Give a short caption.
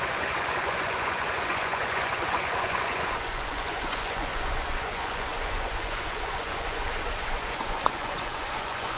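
Shallow forest stream flowing steadily, with a few faint ticks and taps over it.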